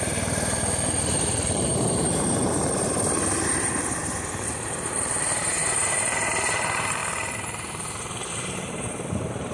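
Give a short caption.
Eurocopter EC130 helicopter flying away: rotor and turbine noise fade slowly with distance.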